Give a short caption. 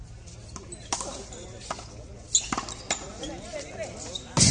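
A frontón rally: the ball smacks against the front wall, the ground and the players' strikes in a quick, irregular run of sharp cracks.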